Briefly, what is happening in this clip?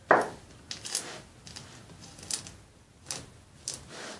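Table knife spreading thick boiled condensed milk over a ridged wafer cake layer: irregular short scrapes and light clicks of the blade against the crisp wafer.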